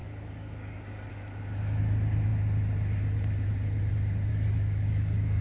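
Strong blizzard wind buffeting the microphone: a low rumble that swells about one and a half seconds in and stays loud until near the end.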